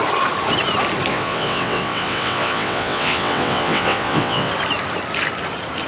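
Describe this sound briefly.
A 1:10 scale RC rock crawler's electric motor and drivetrain whining, the pitch wavering up and down with the throttle, over rushing, splashing river water as it fords a shallow rocky stream.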